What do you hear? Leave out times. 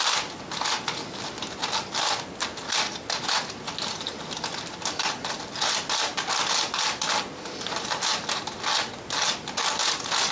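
A V-Cube 7 (7x7x7 twisty puzzle) being turned by hand: rapid, irregular clicking and clacking of its plastic layers, in flurries with short lulls now and then.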